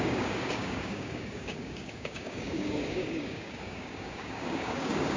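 Small sea waves washing onto the shore, with wind on the microphone; the wash swells near the start and again near the end.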